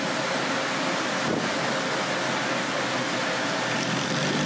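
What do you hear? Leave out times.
Ford Escort RS2000 16v's four-cylinder engine on individual motorcycle (Suzuki GSX-R) throttle bodies, run under load on a rolling road and heard at the exhaust.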